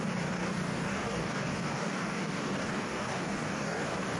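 Steady rush of floodwater churning around a small Ashok Leyland goods truck as it wades through the flooded road, pushing a bow wave. A low engine hum under the water fades about one and a half seconds in.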